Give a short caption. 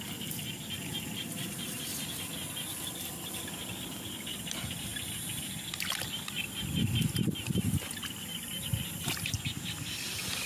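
Outdoor field ambience: a steady low rumble with a faint high chirring.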